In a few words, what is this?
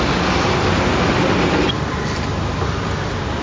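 traffic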